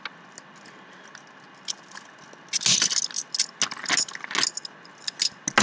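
Metal dog tags and bead (ball) chains clinking and rattling as they are picked up and handled: a few faint ticks at first, then a busier run of jingling clicks from about halfway through.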